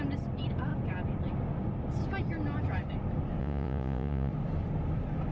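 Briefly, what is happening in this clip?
Steady rumble of a moving car's road and engine noise, heard from inside the cabin, with faint snatches of voices.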